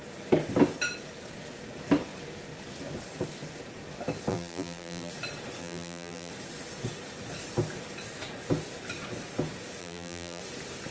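Kitchen pots and utensils clattering: about a dozen irregular knocks and clinks, a few with a short metallic ring, over a steady hiss.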